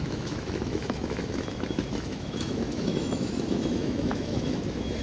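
Footsteps of someone walking on a paved path, under a steady rumble of wind and handling noise on a phone microphone carried by the walker.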